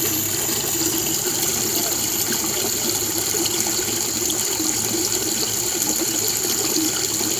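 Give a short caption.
Stream water pouring out of a concrete culvert pipe and splashing into a shallow pool, a steady rushing splash. A steady high-pitched tone runs above it.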